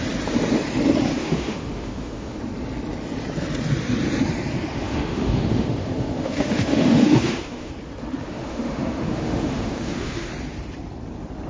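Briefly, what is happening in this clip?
Small sea waves breaking and washing up onto a sandy beach.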